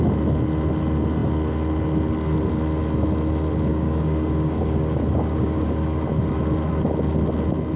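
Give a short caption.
A motorboat's engine running steadily at an even speed, with a constant low hum.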